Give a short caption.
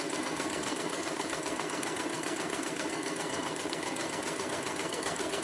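Computerized embroidery machine stitching steadily in a fast, even needle rhythm as the hoop moves the fabric under the needle, on a test stitch-out.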